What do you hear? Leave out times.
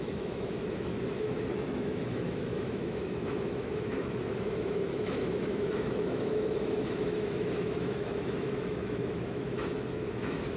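Caracas Metro Alstom GEC Siemens Serie 3 train rolling slowly into an underground station, a steady rumble of wheels on rail.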